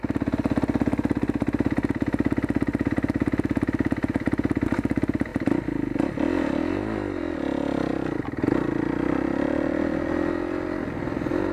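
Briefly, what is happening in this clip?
Kawasaki KX250F's single-cylinder four-stroke engine running under way, its revs rising and falling as the throttle is worked.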